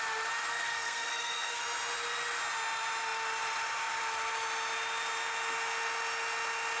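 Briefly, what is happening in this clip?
Compact trim router with a 3/8-inch round-over bit running at a steady high pitch as it rounds over the edge of a wooden board, its pitch dipping slightly now and then under the cut.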